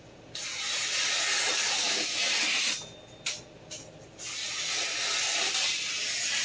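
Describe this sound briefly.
Freshly sharpened vintage Clyde Cutlery chef knife slicing through a hanging sheet of newspaper.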